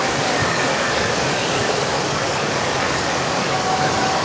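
Steady, unbroken rush of falling water.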